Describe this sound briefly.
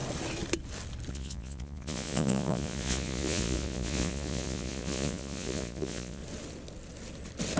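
Rummaging through wheelie bins: plastic rubbish bags rustling and crinkling, with glass bottles clinking and knocking together in many irregular strokes.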